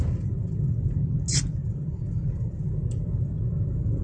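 Steady low rumble of a car driving at low speed, heard from inside the cabin, with a brief sharp click about one and a half seconds in.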